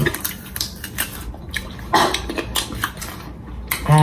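People biting and chewing small green crab apples: scattered crunchy clicks, with one loud sharp crunch a bit over halfway through. Short hummed 'mm' sounds from the eaters come near the start and again, louder, near the end.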